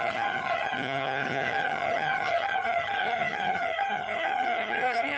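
Police siren sounding in a fast repeating cycle, each cycle a quick downward sweep in pitch, about two a second.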